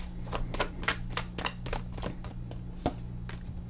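Tarot cards shuffled and flicked by hand: a quick run of light card snaps that thins out after about two and a half seconds.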